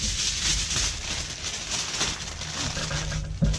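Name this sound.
aluminium foil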